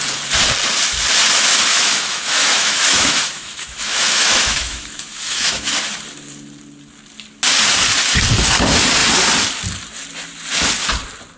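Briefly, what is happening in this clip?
Rustling and crinkling of a large black plastic bag being handled, with items shifted about and a few knocks.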